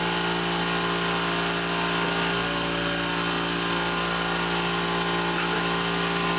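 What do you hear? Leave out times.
CNC milling machine spindle running a quarter-inch three-flute cobalt end mill at about 5900 rpm, side-cutting a metal block.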